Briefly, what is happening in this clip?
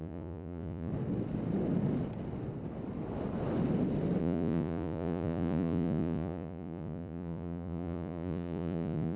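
Wind noise on the camera microphone of a paraglider in flight.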